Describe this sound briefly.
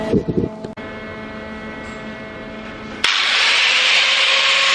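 A couple of light knocks.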